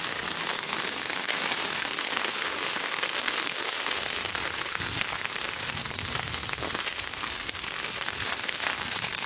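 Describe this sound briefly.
Steady rain falling on puddles and waterlogged sandy ground.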